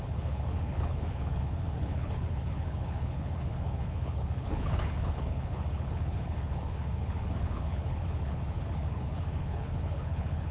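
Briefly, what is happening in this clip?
Alexander Dennis Enviro 400 MMC double-decker bus cruising at speed, heard from inside the passenger saloon: a steady low drone of engine and road noise.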